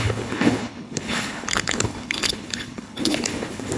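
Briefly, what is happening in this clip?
Scattered light clicks and taps, irregular and some in quick pairs, from an Indian ringneck parrot's claws and beak on a wooden tabletop.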